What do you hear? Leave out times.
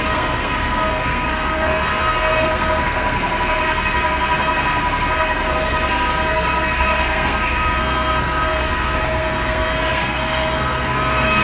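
Airbus A321neo airliner being pushed back by a towing tractor.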